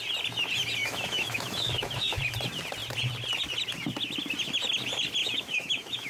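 A barn full of ducklings peeping non-stop, many short high cheeps overlapping into one continuous chatter.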